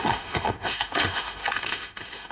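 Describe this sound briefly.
Paper sticker sheet and its backing paper rustling and crackling as they are handled and flipped over, with a few light clicks.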